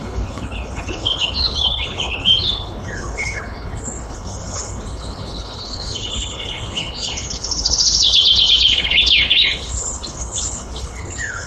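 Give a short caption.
Birds chirping and calling over a steady low background hum.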